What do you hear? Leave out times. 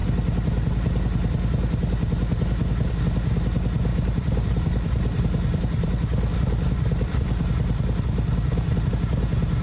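Harley-Davidson Road Glide Special's Milwaukee-Eight V-twin, fitted with a Khrome Werks full exhaust and a Screamin' Eagle torque cam, idling with a deep exhaust note.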